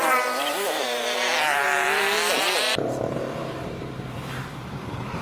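Motor scooter engine running under way, its whine rising and falling with the throttle. About three seconds in the whine cuts off and gives way to a lower rumble with wind and road noise as the scooter slows.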